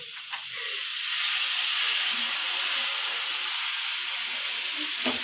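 Water poured into a hot non-stick pan of fried onions and masala, hissing and sizzling as it turns to steam; the hiss swells after about a second and then holds steady. A short knock comes near the end.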